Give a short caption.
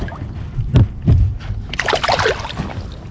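Smallmouth bass thrashing in a landing net at the side of a kayak: irregular splashes and sloshing water, with low rumbling underneath.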